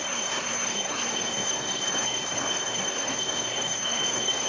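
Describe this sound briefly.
Shallow stream rushing steadily over gravel under a continuous shrill insect drone held at one high pitch, typical of rainforest cicadas.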